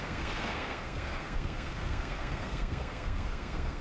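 Heavy wind-driven rain pouring down in strong, gusting thunderstorm winds: a loud, steady hiss of rain over a low, uneven rumble of wind. These are the damaging winds around a rain-wrapped tornado.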